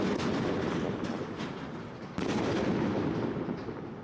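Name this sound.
firework cake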